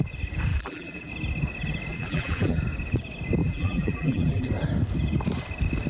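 Insects chirring steadily at night in several high, even tones, some pulsing, over a loud, irregular low rumble of movement and handling noise.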